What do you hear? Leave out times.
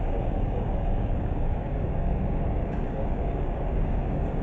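Steady low rumble of outdoor town ambience, heaviest at the very bottom, with no single clear event standing out.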